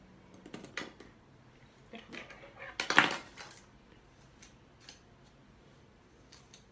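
Scissors snipping through sections of long hair: a few soft clicks, then one louder, longer cut about three seconds in, followed by a few faint clicks.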